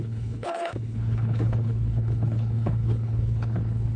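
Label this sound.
hum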